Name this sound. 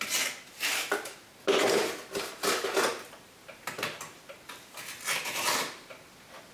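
mortar patching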